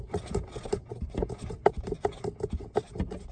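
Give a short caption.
Irregular scraping, rubbing and clicking of hands and a screwdriver working at the plastic recirculation-door actuator and HVAC housing under a truck's dashboard. There are quieter gaps in between.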